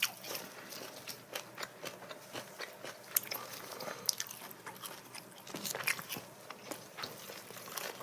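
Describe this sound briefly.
Close-miked eating: two people chewing and crunching grilled pork belly in lettuce wraps with kimchi, full of wet mouth clicks and crisp crunches.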